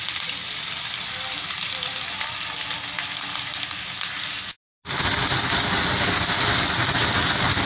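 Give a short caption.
Raw meatballs frying in hot oil in a cast-iron skillet: a steady sizzle with scattered pops.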